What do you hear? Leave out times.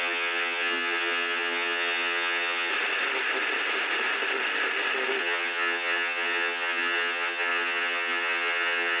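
FM radio tuned to 91.8 MHz, putting out steady loud static hiss with a weak distant station barely coming through under it: long-distance reception by sporadic-E skip.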